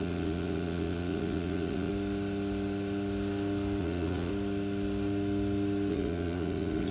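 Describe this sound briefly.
Electric potter's wheel running.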